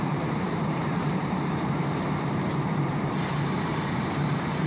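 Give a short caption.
Fire engine's diesel running steadily with a constant low hum.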